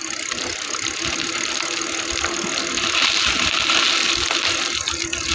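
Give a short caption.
Bicycle on the move, its freewheel ticking rapidly while coasting over the sound of tyre and wind noise.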